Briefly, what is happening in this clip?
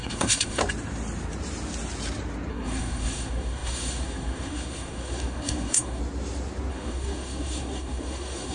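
Metal tent poles clicking and clinking as they are fitted into the apex of a two-pole tipi tent.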